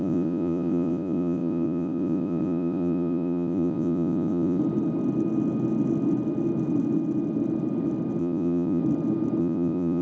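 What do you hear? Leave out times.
Steady in-flight cabin noise of a Boeing 757-200 airliner: the deep drone of the jet engines and rushing air, with a few faint steady tones above it that shift slightly in pitch.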